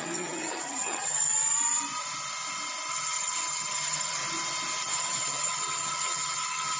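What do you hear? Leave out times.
CNC mill spindle motor on a variable-speed drive starting up.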